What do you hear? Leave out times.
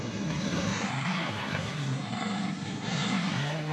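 Off-road 4x4 race vehicle's engine revving hard and dropping back over and over.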